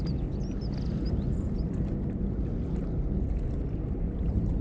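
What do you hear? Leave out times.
Wind buffeting the microphone as a steady low rumble beside choppy estuary water.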